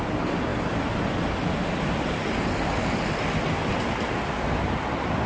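Steady rushing noise of wind on a handheld phone microphone, over the low hum of street traffic.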